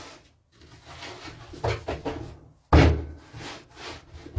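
Hands pressing and patting a round of bread dough on a board, giving dull knocks and thuds, several in a row, with one sharp, loud thump about three seconds in.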